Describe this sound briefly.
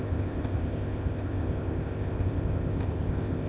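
Land Rover's engine running steadily at low speed as it crawls along a rough, muddy off-road track, with a few knocks and rattles from the bumpy ground.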